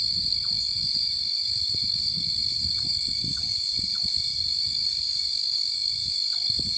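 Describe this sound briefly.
Steady night chorus of crickets and frogs: several unbroken high-pitched tones.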